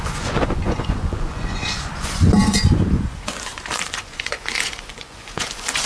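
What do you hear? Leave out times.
Rummaging through discarded items: rustling and handling noises.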